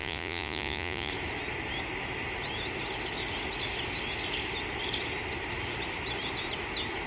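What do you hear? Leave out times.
Steady outdoor wildlife chorus at a watering hole: a continuous high hum of calling creatures.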